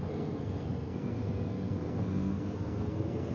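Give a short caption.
Several classic racing motorcycle engines running and revving together on a start grid, their pitches rising and falling over one another, as the bikes are sent away from the line in turn.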